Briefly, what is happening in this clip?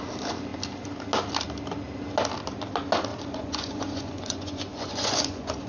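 Toy-car packaging being handled and opened: cardboard and plastic crinkling and rustling, with scattered sharp clicks and taps.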